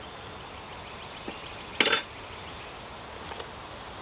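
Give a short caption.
Honeybees from a package of bees humming steadily.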